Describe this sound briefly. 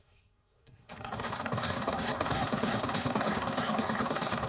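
Black domestic straight-stitch sewing machine running at a fast, even stitching rhythm as it sews the folded edge of a kurti's side slit.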